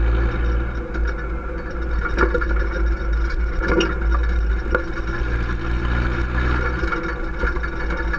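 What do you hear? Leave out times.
Exhaust of a 1992 Toyota Land Cruiser HDJ80's 4.2-litre turbo-diesel straight-six, running through a 2.25-inch exhaust while the truck drives along.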